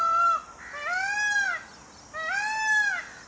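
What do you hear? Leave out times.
Indian peacock calling.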